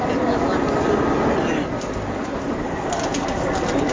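Overlapping chatter of passengers inside a railcar, over the steady low rumble of the train.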